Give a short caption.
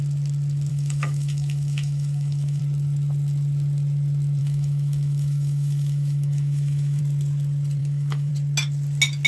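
Potato slices frying in a grill pan.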